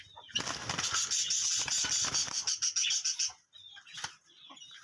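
A green parrot flapping its wings in a wire cage, a dense rustling flutter lasting about three seconds, followed by a few light clicks and rustles.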